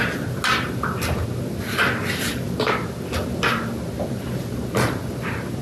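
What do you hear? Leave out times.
Chef's knife cubing a block of pepper jack cheese, with faint, irregular knocks as the blade goes through and strikes the cutting board.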